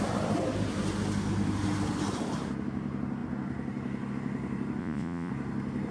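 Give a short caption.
Volvo N10 truck's diesel engine running as the truck drives past on the highway.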